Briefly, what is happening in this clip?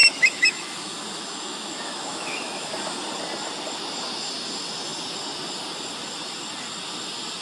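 Juvenile osprey calling.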